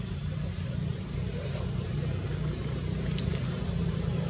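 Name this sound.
animal chirp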